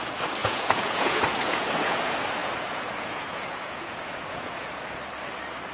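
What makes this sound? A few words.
ship wake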